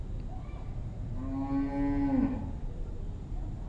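A single faint, drawn-out call about a second into the pause, held on one pitch for about a second and dropping at the end.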